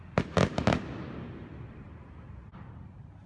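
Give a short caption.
Aerial firework shells bursting in the night sky.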